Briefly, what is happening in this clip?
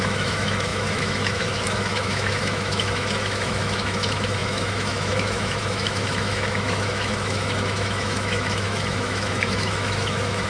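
Spring rolls deep-frying in hot oil: a steady sizzle with continual small crackles from the bubbling oil, over a low steady hum.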